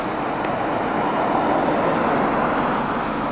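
Street traffic on a wet road: a steady hiss of cars and their tyres driving past close by. It cuts off suddenly near the end.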